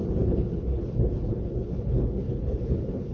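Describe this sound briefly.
Thunder from a lightning strike about 1.4 km away, rumbling low and unbroken.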